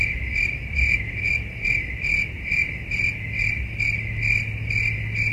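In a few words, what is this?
cricket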